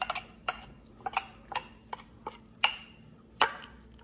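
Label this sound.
spoon and plate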